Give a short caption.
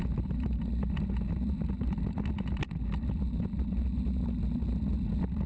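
Loud, steady low rumble of wind buffeting a bike-mounted camera microphone and tyres rolling over a rocky dirt trail, with scattered small knocks and rattles.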